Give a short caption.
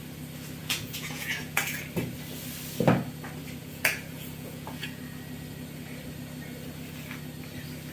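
Plastic pattern ruler knocked and shifted on a cutting table.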